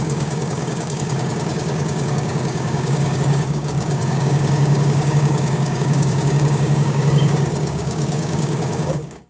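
Janome electric sewing machine running steadily at a fast stitching rate as it sews a straight seam through fabric. It stops suddenly about nine seconds in, and a couple of faint clicks follow.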